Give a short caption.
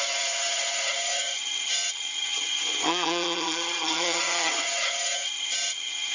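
Milling machine cutting 45-degree ratchet teeth into A2 tool steel, sped up sevenfold: a steady high-pitched spindle whine.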